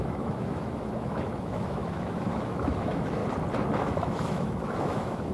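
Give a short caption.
Steady low rumbling rush of a passing cargo ship and its bow wave, mixed with wind on the microphone.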